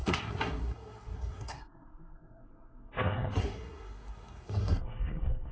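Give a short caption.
BMX bike riding on skatepark ramps, tyres rumbling over concrete and wooden ramp surfaces, with several loud knocks of the wheels hitting ramps and landing from jumps.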